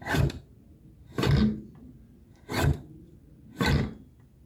Sound effects > Objects / House appliances
A drain plug pulling and pushing.